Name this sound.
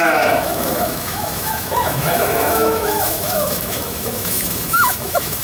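animal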